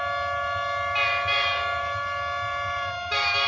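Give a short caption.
Pakistan Railways diesel locomotive's multi-tone horn sounded in several blasts.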